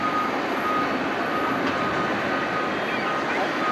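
Steady, distant engine noise of an Airbus A340-600's four Rolls-Royce Trent 500 jet engines at low thrust as the airliner taxis onto the runway. A faint high beep repeats about every half second.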